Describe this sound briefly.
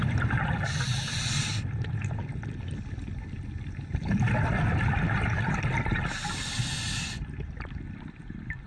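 Scuba diver breathing through a regulator underwater.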